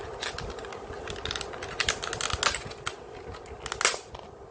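Clear plastic blister packaging crackling and clicking as it is handled, in a quick run of sharp clicks from about one and a half seconds in, the loudest near the end.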